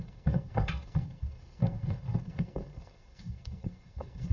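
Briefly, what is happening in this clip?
Farmall Super M hydraulic Lift-All unit's heavy cast-iron housing being lifted and wiggled on a workbench to work an internal lever piece free.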